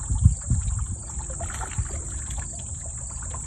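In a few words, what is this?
turtle splashing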